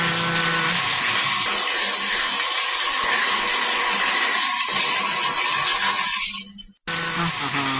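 Water running from a bathtub spout into the tub, a steady hiss. It breaks off suddenly for a moment near the end and then comes back.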